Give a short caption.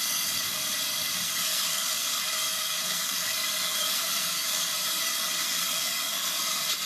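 GWR 2800 class 2-8-0 steam locomotive No. 2807 blowing off steam.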